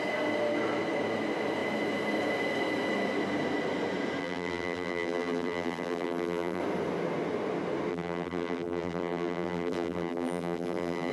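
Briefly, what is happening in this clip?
A passenger train running through the station, a loud, steady rush and rumble of wheels on rail lasting the whole time.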